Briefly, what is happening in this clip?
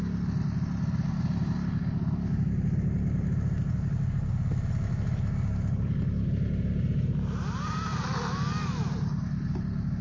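Yamaha Bravo snowmobile's small two-stroke engine idling steadily.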